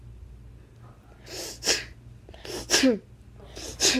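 A person sneezing three times, about a second apart, each a sudden loud burst ending in a short falling voiced sound.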